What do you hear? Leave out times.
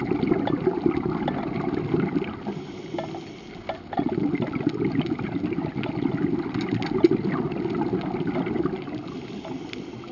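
Scuba regulator exhaust bubbles heard underwater.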